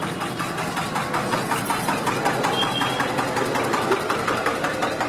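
Diesel tractor engine running close by, with a steady, even knocking beat.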